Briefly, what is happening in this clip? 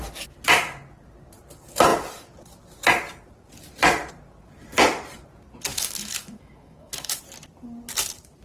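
Kitchen knife slicing onion and Brussels sprouts on a wooden cutting board.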